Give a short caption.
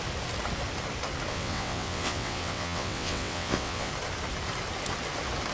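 Steady rain falling, an even hiss with scattered sharp taps of single drops striking a surface.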